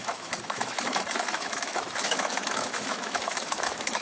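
A pair of ponies pulling a sledge over snow at speed: their hoofbeats and the rattle of harness and sledge make a fast, dense, irregular run of clicks and knocks over a steady hiss.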